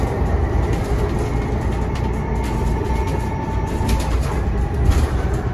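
Cabin of a BusTech ZDi battery-electric bus under way: steady low road and tyre rumble, a thin whine held near one pitch, and scattered light rattles and clicks from the body and fittings.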